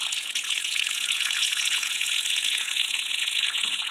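A steady stream of water pouring from the brass faucet of a 55-gallon plastic rain barrel and splashing below.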